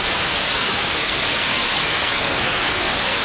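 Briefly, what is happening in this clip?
Loud, steady static hiss, an even wash of noise that switches on abruptly just before and holds flat throughout. It is typical of a webcam microphone's audio glitching into static, and it drowns out any other sound.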